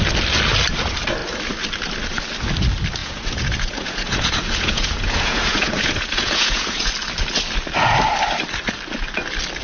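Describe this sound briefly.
2020 Specialized Pitch mountain bike rolling downhill over a leaf-covered, rocky trail: tyres crunching through leaves and over stones, with the bike rattling over bumps.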